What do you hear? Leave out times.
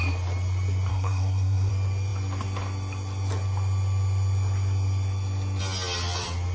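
Chicago Electric electric chainsaw-chain sharpener running with a steady motor hum.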